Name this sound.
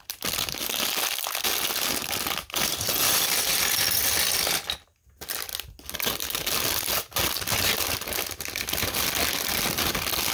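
plastic bag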